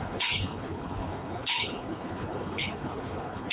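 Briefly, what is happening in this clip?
Hammer blows on a steel installing tool, driving a new exhaust valve seat into an engine cylinder head.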